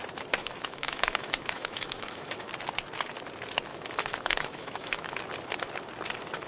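A burning book crackling: paper pages catching and charring in small flames, giving irregular, close-set snaps and crinkles over a faint hiss.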